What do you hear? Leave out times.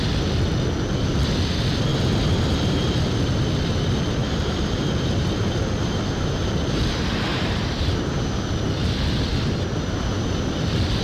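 Opterra flying-wing model plane in flight: the high whine of its electric motor and propeller, fading and coming back a few times as the throttle changes, over steady wind rush on the microphone.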